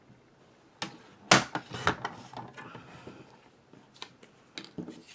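Small cardstock pieces handled and trimmed on a sliding-blade paper trimmer: a few sharp clicks and short scraping strokes, the loudest about one and a half seconds in and a few more near the end.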